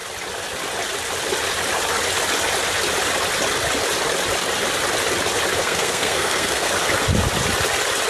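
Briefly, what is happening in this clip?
Wall fountain: thin streams of water falling down a stone wall and splashing steadily into a basin below.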